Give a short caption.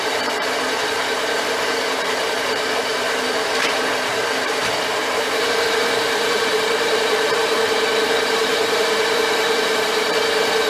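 Metal lathe running, turning down a round steel bar with a cutting tool.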